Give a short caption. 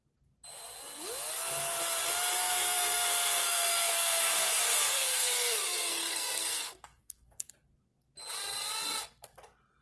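Power drill-driver running a screw in.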